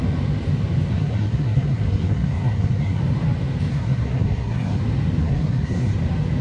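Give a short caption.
EP2D electric multiple unit running along the line.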